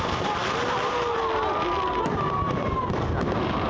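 Fireworks display going off: a dense, steady crackle of many small bursts and pops.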